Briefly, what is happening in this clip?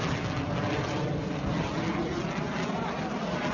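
Loud, steady noise of a low-flying airplane's engines passing overhead.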